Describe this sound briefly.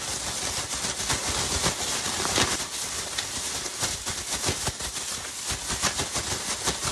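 Air-filled plastic bag shaken hard, its thin film crinkling and crackling continuously while the eggplant pieces and potato starch inside tumble against it.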